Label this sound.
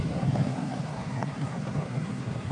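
car engine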